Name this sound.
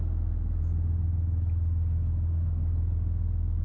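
boat engine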